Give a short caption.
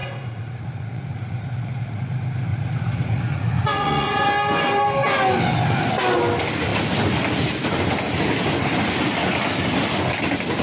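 Passenger train's locomotive horn sounding two short blasts.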